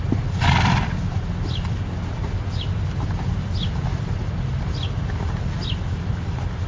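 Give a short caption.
Standardbred gelding trotting on a dirt arena under a rider, with regular light ticks throughout.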